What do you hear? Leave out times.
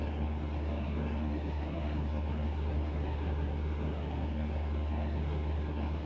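Idling train engine: a steady, loud low drone with a faint regular pulsing hum running through it.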